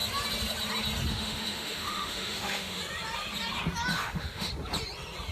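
Children's voices calling out in the distance, no words made out, over a low steady hum and a low rumble.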